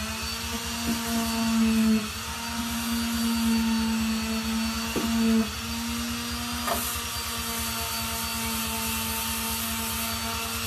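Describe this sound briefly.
Handheld electric power tool running steadily with a constant motor hum and a pulsing low rumble, working rust off a steel truck step rail.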